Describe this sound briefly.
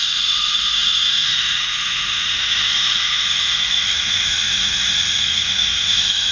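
Zip-line trolley's pulley wheels running fast along the steel cable: a steady high whine.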